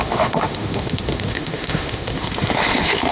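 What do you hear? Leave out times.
Milk tea being ladled up and poured back into an aluminium pot over a fire, with two splashing pours.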